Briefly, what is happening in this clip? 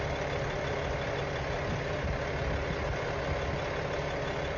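Diesel engine of a Brandt road-rail truck working as it moves a string of hopper cars along the rails.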